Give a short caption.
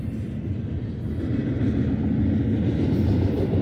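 Intermodal freight train's double-stack container and trailer cars rolling past.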